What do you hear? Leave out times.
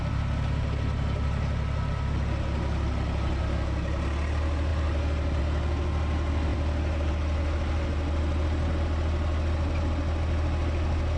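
UTB Universal 445 DT tractor's four-cylinder diesel engine running steadily as the tractor drives, heard loud from inside its cab.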